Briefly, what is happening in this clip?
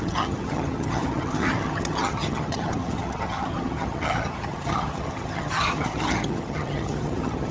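Two golden retrievers play-fighting: a string of short, sharp dog noises and scuffles as they wrestle.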